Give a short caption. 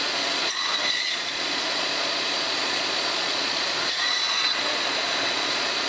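CNC band saw running and cutting stacked wooden blocks into spoon blanks, with a steady high whine over the noise of the blade in the wood. Scattered clicks and knocks come as the clamps move the stacks and cut pieces drop.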